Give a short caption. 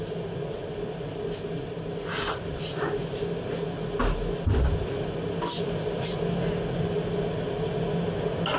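A nonstick frying pan set down and shifted on a gas stove's grate.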